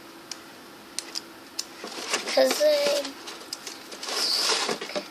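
Handling noise of tape and foil-covered cardboard: a few light clicks, then a rustling, tearing noise near the end. A brief voice sound comes about two and a half seconds in.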